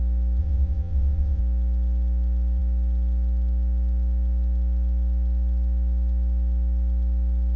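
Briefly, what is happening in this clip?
Steady electrical mains hum, deep and buzzy, that does not change at all.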